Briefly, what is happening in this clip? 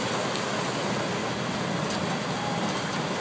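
Steady hiss of a heavy downpour and floodwater running across a street, with a low vehicle engine rumble underneath, a few faint ticks of drops or splashes.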